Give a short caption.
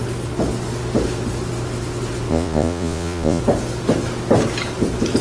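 Dry-erase marker squeaking and tapping on a whiteboard as a line of words is handwritten: a quick series of short separate strokes over a steady low hum.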